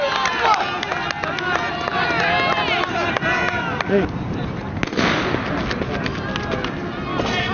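Spectators' voices talking and calling out outdoors, with one sharp crack about five seconds in, a starting pistol fired for a race.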